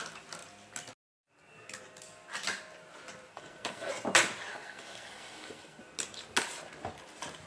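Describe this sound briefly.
Irregular small clicks, knocks and clatter of a toy fingerboard and its wooden ramp and cardboard lip being handled, its wheels and deck tapping on wood and cardboard.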